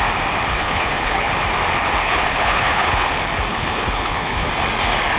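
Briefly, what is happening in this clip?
Handheld power saw cutting through a whitetail buck's drop tine of antler.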